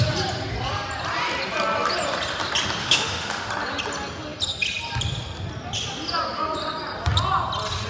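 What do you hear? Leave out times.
A basketball being dribbled and bounced on a hardwood gym floor in a game, with shouts and talk from players and spectators around it in the gymnasium.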